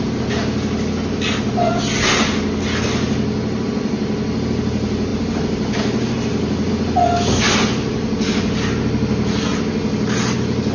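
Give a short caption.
Automatic plastic jar stretch blow molding machine running with a steady hum.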